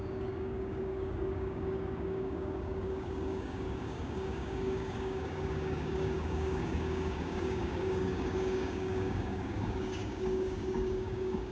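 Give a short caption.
EF81 electric locomotive pulling out with a container freight train, running with a steady hum.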